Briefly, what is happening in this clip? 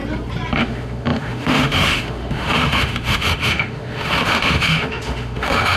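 Kitchen knife dicing an onion on a wooden cutting board: short strokes in quick, irregular runs as the blade slices through the onion and meets the board.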